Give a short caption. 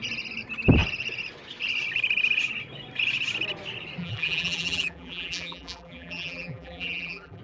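Budgerigar chicks in the nest box calling over and over to beg for food.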